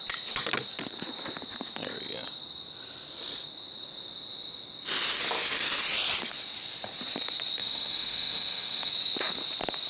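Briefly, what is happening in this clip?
Crickets chirring steadily at a high pitch, with a few scattered sharp clicks.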